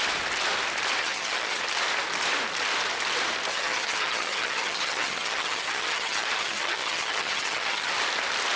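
Studio audience applauding, with a regular beat of roughly two to three claps a second running through it, as many clap in unison. It starts suddenly at full strength.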